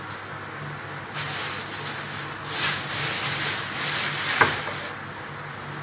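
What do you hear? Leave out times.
A plastic bag crinkling and rustling in irregular bursts as it is handled and opened by hand, over a steady low hum.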